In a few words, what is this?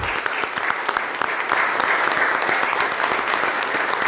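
applause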